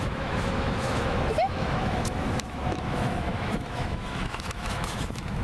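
Wind rumbling on the microphone and handling bumps as the camera is carried quickly over grass, with a faint steady tone behind.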